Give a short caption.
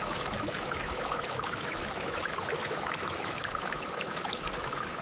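Shallow river flowing fast over stones and spilling over a low rock ledge.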